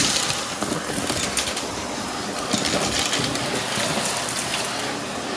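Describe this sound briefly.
Shark vacuum running steadily through its bare wand on carpet.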